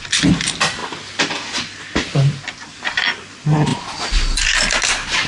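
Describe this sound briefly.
Break-barrel air rifle being handled: clicks and clunks as the barrel is broken, cocked and closed and the rifle is set onto its rest.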